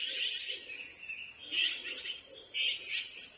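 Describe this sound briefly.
Outdoor insect chorus, a steady high trilling of crickets or cicadas, with birds chirping repeatedly throughout.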